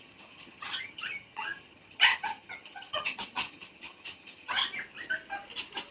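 Long-coat Chihuahua making high, monkey-like whimpering cries that rise and fall, the loudest about two seconds in, then a run of short quick sounds about three a second: a nervous dog held for a vet exam.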